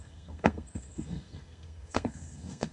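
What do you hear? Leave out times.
A few soft, sharp knocks and taps as a kitten pounces and scrambles around a plastic track scratcher and a string toy.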